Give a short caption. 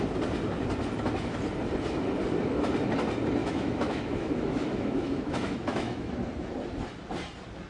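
Southern Railway U class 2-6-0 steam locomotive 31806 working hard with a heavy six-coach train.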